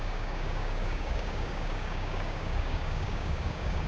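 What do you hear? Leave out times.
Water washing past a sailing yacht's hull, with wind rushing over the microphone.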